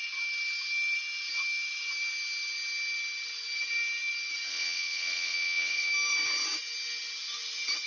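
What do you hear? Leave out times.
Makita hand-held router running with a steady high whine as its bit mills a groove along a wooden rifle stock.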